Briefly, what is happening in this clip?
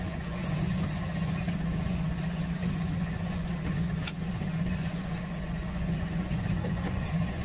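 Steady drone of running machinery with a strong, even low hum, and a couple of light knocks from a cardboard box being handled.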